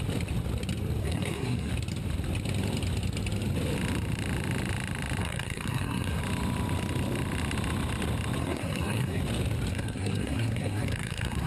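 Motorcycle engines running steadily at low road speed, heard on board one of a group of cruiser and touring motorcycles.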